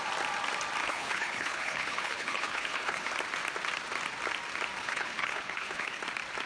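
Large audience applauding loudly, with sharp individual claps from close by.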